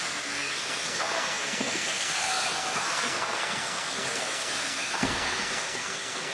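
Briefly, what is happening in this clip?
Electric 1/10-scale RC buggies of the 17.5-turn brushless class racing on a dirt track: a steady hiss of motors and tyres on dirt, with an occasional brief rising whine. Indistinct voices come in at times.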